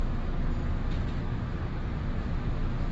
Tamsui Station, New Taipei City - In MRT station platform
In MRT station platform, In MRT compartment